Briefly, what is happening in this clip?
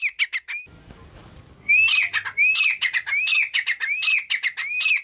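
A grey francolin calling: after a brief opening burst.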